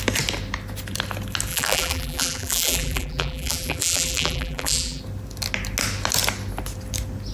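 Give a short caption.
Crinkly plastic snack packaging handled and opened by hand: a run of irregular crackles and sharp clicks with short quieter gaps.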